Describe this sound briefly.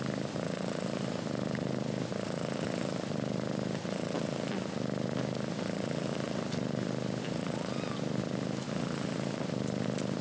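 Mother cat purring steadily and softly while her newborn kittens nurse, with a few faint clicks above the purr.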